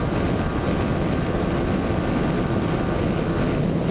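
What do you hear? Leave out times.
Yamaha R15 V3's 155 cc single-cylinder engine running at a steady high speed, buried in heavy wind noise on the microphone.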